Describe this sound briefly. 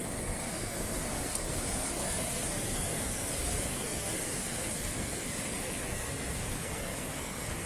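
Floodwater of a swollen river rushing past: a steady noise of water.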